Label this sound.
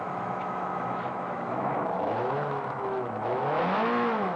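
car engine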